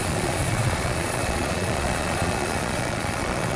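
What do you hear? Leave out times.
AgustaWestland AW139 helicopter running on the ground with its twin turboshaft engines and main rotor turning, ready for take-off.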